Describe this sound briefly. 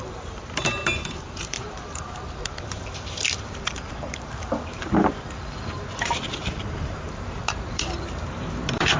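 Sparse light clicks and taps of eggs being cracked into a metal bowl of flour.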